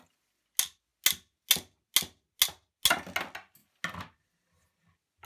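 About eight sharp knocks, roughly two a second, then a few fainter clicks near the end, as a washing machine drain pump motor's stator is knocked apart: the copper-wound coil bobbins are driven off the steel lamination core.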